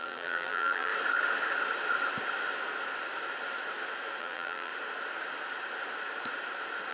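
Steady rushing noise with a faint hum in it, a little louder about half a second in, and a couple of faint clicks.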